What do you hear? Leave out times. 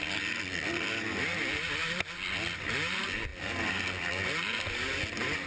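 KTM 250SX two-stroke motocross engine, revving hard and falling back again and again as the rider works through corners and rises. Heard close up from the rider's own bike, with a constant rush of noise over it.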